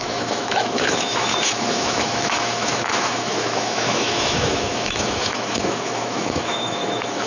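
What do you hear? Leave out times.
Handling noise on a police body-worn camera's microphone: cloth rubbing over it with scattered clicks and knocks, under a faint steady hum and a few short high beeps.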